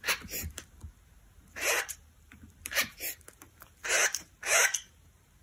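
Cockatiels hissing in a series of short, breathy bursts, with no whistled notes. The longest hisses come about two seconds and about five seconds in. It is a territorial warning hiss.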